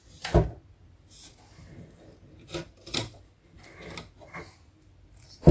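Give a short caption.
Handling noise: irregular knocks, clicks and rubbing as a hard object is moved about and set against a surface.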